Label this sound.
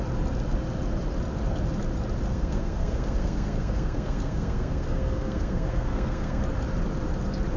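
wind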